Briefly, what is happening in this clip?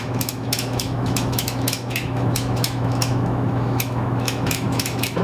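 Ratchet strap buckle being cranked by hand, its pawl clicking in a rapid, uneven series of sharp clicks as the strap is tightened. A steady low hum runs underneath.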